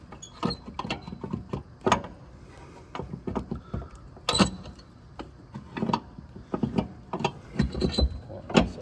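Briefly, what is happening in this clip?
Irregular metallic clunks, clicks and knocks of hand work in a car's engine bay, as tools and the water pump are worked loose, with a few louder knocks scattered through.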